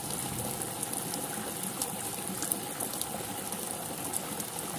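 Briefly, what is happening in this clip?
Steady rain falling, a continuous hiss dotted with the small clicks of individual drops.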